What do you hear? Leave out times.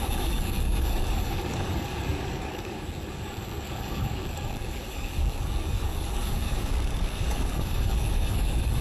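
Road bike descending at speed: wind rushes over the microphone with a deep buffeting rumble, over the hiss of the tyres on the tarmac. The noise eases briefly a couple of times.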